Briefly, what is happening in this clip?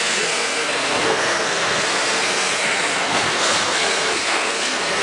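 Several 13.5-turn brushless electric RC trucks racing on a dirt oval: a steady, loud hiss of their motors and of their tires on the dirt.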